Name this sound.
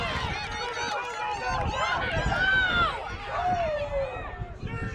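crowd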